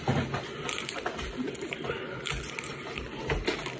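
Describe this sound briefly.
Biting and chewing a fruit roll-up wrapped around ice cream, the candy made crunchy by the cold.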